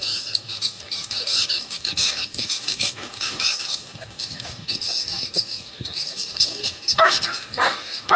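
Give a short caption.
Rubber squeaky toy squeaking over and over in quick succession as a Great Dane chomps on it, each squeak a short high rise and fall.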